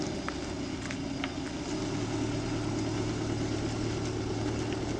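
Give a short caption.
Minivan pulling away on a dirt road.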